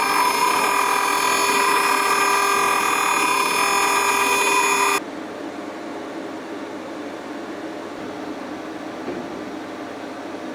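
CNC router spindle whining steadily at high speed while a small carbide end mill cuts aluminium under mist coolant, with several high tones held steady. About five seconds in this cuts off abruptly to a much quieter steady hum.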